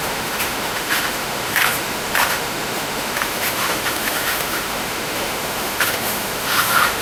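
Hands working a tape-wrapped wire wreath base, twisting a small twig onto it: faint rustling with scattered light clicks, two sharper ticks about one and a half and two seconds in and a quick run of small crinkles near the end.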